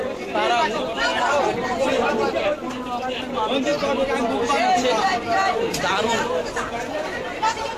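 Several people talking at once: passengers chattering in a crowded train carriage.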